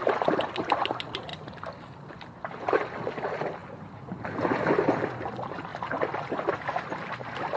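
Dogs wading and paddling through shallow river water, splashing and sloshing in uneven bursts, loudest near the start and again from about four and a half to seven and a half seconds in.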